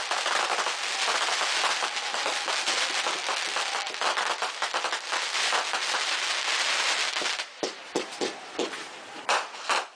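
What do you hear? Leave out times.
Aerial fireworks bursting in a dense, rapid barrage of many small pops and reports.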